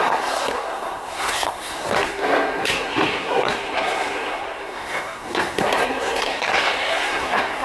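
Ice skates scraping and carving on rink ice in repeated swishing strokes, with several sharp knocks scattered through it.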